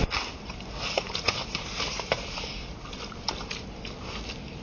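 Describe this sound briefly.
Wild boar crunching and chewing maize at a feeder.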